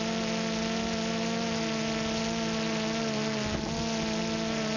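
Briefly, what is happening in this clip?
Multirotor drone's electric motors and propellers whining steadily in flight: a stack of steady tones over a hiss, drifting slightly in pitch.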